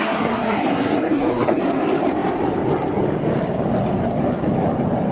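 Steady jet engine rumble from a formation of KAI T-50B jets flying an aerobatic display, getting deeper in the second half.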